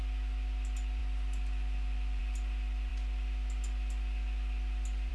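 Steady electrical mains hum from the recording setup, with faint, irregular clicks of a computer mouse being clicked while keyframes are set.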